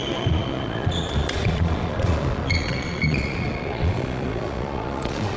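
Badminton rally: shoes squeaking in short high bursts on the wooden sports-hall floor, sharp racket hits on the shuttlecock, and the dull thuds of players' footwork.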